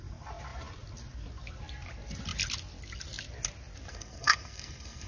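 Small splashes and drips of shallow pool water as a wet pig-tailed macaque wades and forages, with one sharper splash or click about four and a half seconds in.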